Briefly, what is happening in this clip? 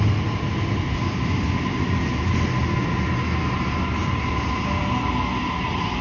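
Sydney Trains double-deck electric train approaching and running in along the platform.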